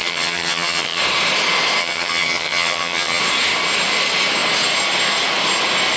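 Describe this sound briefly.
Air Force One's jet engines running on the ramp: a steady loud rushing noise with several high whining tones.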